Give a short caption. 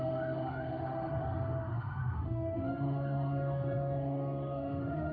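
Emergency-vehicle siren sounding.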